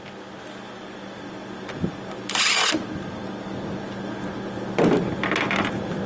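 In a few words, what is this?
power drill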